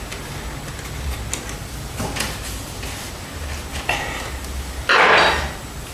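A few faint clicks of a screwdriver and wires at screw terminal strips, then a louder brief scrape or rustle about five seconds in.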